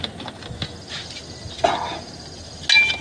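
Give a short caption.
Metallic clicks and clinks of steel brake hardware being handled as a new rear drum brake shoe and its spring are fitted against the backing plate.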